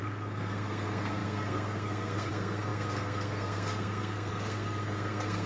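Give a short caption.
Casagrande rotary bored-pile rig's diesel engine running steadily.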